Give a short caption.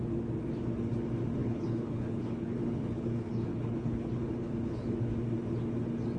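Steady low machine hum at an even level, with faint short high ticks now and then.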